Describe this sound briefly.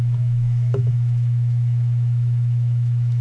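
A steady, unchanging low hum, a single pure tone.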